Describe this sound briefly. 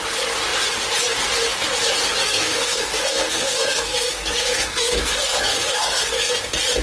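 Beaten eggs sizzling in a hot wok as a metal spatula stirs and scrapes them around the pan.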